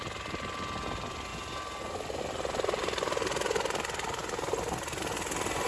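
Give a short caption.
Light helicopter approaching to land.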